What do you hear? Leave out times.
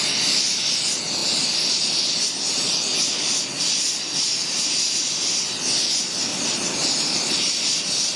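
Oxy-propane torch burning with a steady hiss as it heats thick-walled copper pipe for a braze repair.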